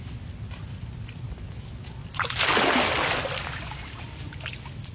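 A macaque plunging into water from a rock: one loud splash about two and a half seconds in, then sloshing that dies away over about a second.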